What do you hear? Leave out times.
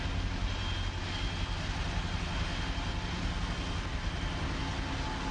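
Southern Railway six-axle diesel-electric locomotives, a three-unit lash-up led by No. 3228, running past.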